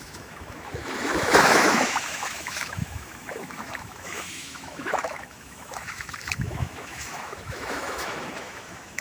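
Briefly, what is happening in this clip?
Small waves lapping and washing onto a sandy shore.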